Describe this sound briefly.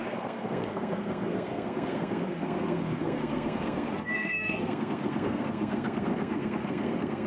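Rally car engines running at close range.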